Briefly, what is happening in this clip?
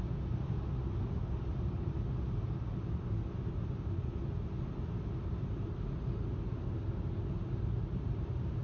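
Steady low rumble of tyres and engine heard from inside a car's cabin while driving on a motorway.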